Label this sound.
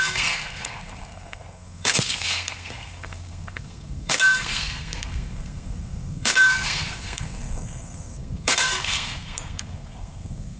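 pistol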